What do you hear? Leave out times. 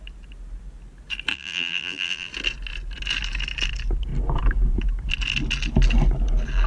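Heard through an underwater camera.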